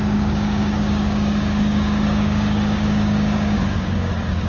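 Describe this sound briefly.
1950 Farmall Cub's four-cylinder flathead engine running at idle, its speed dipping and rising a few times.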